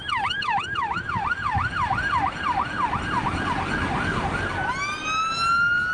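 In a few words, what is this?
jet engine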